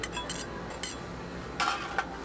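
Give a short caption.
Metal spatula scraping over a frozen ice-cream plate.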